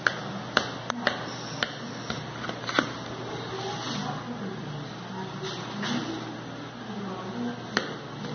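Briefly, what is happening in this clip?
A knife cutting a soft, moist cake in a metal baking pan, its blade knocking against the pan in a scattering of short sharp clicks.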